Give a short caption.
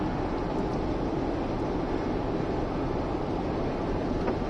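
Steady cabin noise of a Citroën XM driving at motorway speed on a wet road: engine, tyre and wind noise in an even, unbroken rush, with a few faint clicks.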